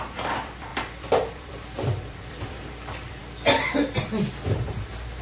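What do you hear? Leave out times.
Kitchen clatter: a wooden spatula knocking against a frying pan.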